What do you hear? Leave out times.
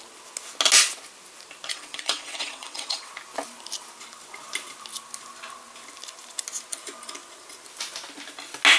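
Sparse clicks and taps of a steel machete and its wooden handle scales being handled and fitted together on a wooden board, with faint handling noise between.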